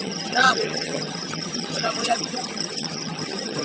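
Crickets chirping steadily in a high, evenly pulsing trill, with a distant shout about half a second in and a few fainter calls after it.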